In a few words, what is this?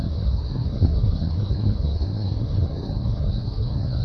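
background noise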